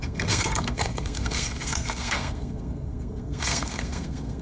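Paper banknotes rustling and crinkling as they are pulled from a binder pocket and counted by hand, with several short, crisp flicks of the bills.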